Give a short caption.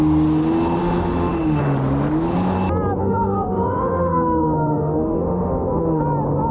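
Jet ski engine running at speed, its pitch rising and falling with the throttle.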